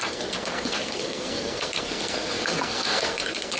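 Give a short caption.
Light, irregular clicks and clinks of a utensil against a small stainless-steel bowl as eggs are beaten with chopped green onion.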